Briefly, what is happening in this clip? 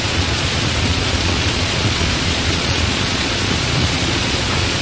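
Hard rain falling steadily.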